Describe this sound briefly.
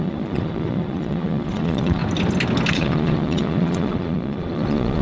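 Vehicle driving on a dirt road: steady tyre and engine rumble with a few light clicks.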